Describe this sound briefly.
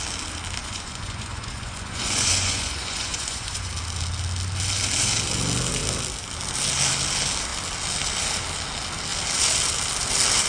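Oxy-acetylene powder-spray torch (Eutalloy Ultra Jet) hissing against a steel shaft end as it lays down a metal overlay on the worn surface.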